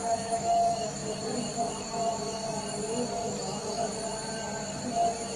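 Night chorus of crickets and other insects: several steady high trills, one of them chirping in even pulses about three times a second.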